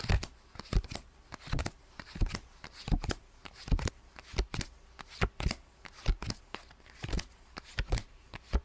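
Playing cards snapped down or flipped one after another, a short sharp snap about twice a second, stopping shortly before the end.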